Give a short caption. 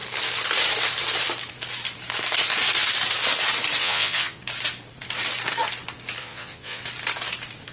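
Small clear plastic bags of diamond-painting drills crinkling as a strip of them is handled and pulled apart.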